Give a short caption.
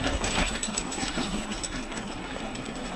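Mountain bike riding down a dirt trail: tyres on rough ground and the bike clattering over bumps, with wind rumbling on the microphone.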